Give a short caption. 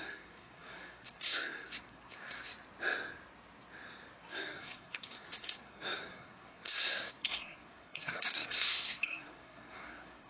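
Bent metal rod clinking and scraping on a concrete floor as it is handled and set against a protractor: a dozen or so separate short metallic knocks.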